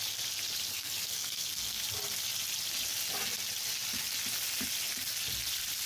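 Chopped onions and red peppers sizzling steadily in oil in a frying pan. A spatula stirs them, with a few soft scrapes and knocks in the middle.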